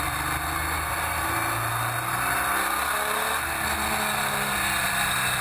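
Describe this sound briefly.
Racing prototype's engine heard from inside the cockpit at speed, revving up through the gears over and over.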